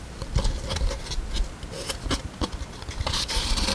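Molded-pulp cardboard packaging being handled: faint scattered taps and clicks, then near the end a dry scraping rub as the pulp insert is lifted out of the tray.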